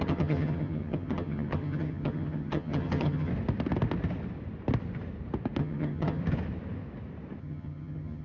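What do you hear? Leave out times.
Aerial fireworks finale.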